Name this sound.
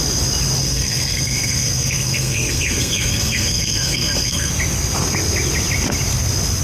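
insect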